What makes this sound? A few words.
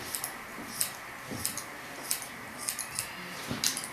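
scissors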